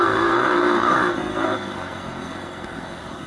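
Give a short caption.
Onboard sound of a four-stroke dirt bike engine riding off-road.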